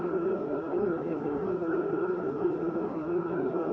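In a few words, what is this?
fan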